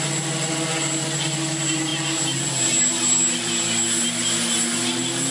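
Loud, steady engine drone from the show's large machines, a buzzing held pitch over a rushing hiss. The pitch wavers slightly and drops briefly near the end.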